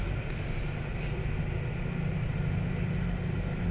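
Steady low machine hum with a light hiss, and a few faint ticks.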